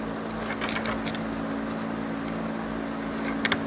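Strands of chair cane being woven by hand over and under the seat weave, with a few light scratchy clicks about a second in and again near the end, over a steady low room hum.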